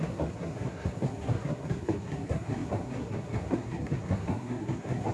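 Pedal boat being pedalled across a pond: a steady low churning with many irregular small knocks.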